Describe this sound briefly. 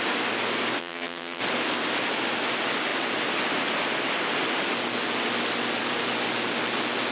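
Shortwave AM receiver audio: a steady rushing hiss of static.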